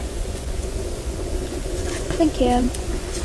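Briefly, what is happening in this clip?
Scattered light clicks and clinks of a barbecue spatula and plates being handled at a charcoal grill, over a low steady hum.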